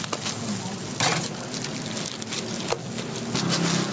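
Hotteok frying in oil on a flat griddle: a steady, crackling sizzle, with a few sharp clicks.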